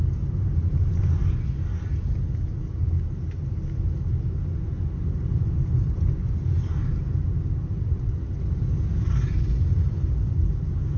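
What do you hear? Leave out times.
Steady low rumble of a car's engine and tyres on the road, heard from inside the moving car, with a few faint brief swishes of other traffic going by.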